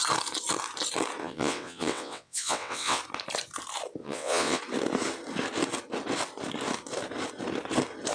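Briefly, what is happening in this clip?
Ice being bitten and chewed: a dense, unbroken run of crunches and crackles as frosty ice chunks break between the teeth.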